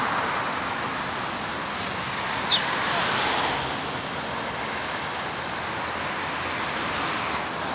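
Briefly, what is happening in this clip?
Steady roadside traffic noise from passing cars and motorcycles.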